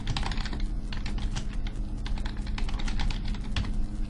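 Computer keyboard typing: a quick, uneven run of keystrokes as a short sentence is typed, over a faint steady hum.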